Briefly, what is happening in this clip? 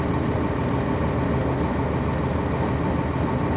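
Inside a 1999 NovaBus RTS transit bus, its Cummins ISC inline-six diesel running steadily with a constant hum.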